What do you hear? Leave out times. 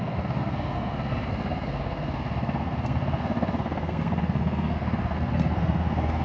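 Aircraft engine running steadily at a constant pitch, a low hum under a wide rushing noise.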